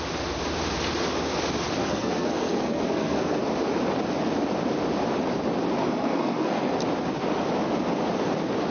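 Steady rushing of wind on the microphone and water washing along the side of a boat.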